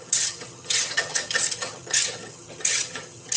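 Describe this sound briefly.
Click-type torque wrench's ratchet head ratcheting as nuts on a VW transmission case are run down.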